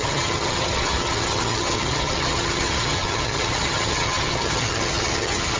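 Mercedes CLA 200's four-cylinder petrol engine idling with a misfire that makes the engine shake; a diagnostic scan blamed the misfire on faulty ignition coils.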